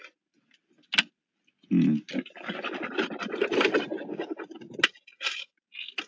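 Close scraping and rustling handling noise, with a sharp click about a second in and a few more clicks near the end.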